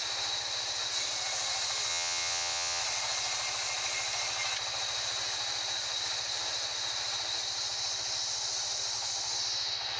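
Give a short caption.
Sawmill band saw ripping a wooden plank lengthwise.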